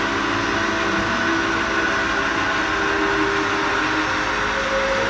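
Athearn Genesis MP15AC model diesel locomotive's DCC sound decoder playing a steady diesel engine running sound through its small onboard speaker as the model rolls along the track.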